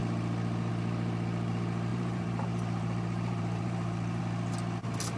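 Backhoe's diesel engine idling steadily. A few sharp clicks come near the end.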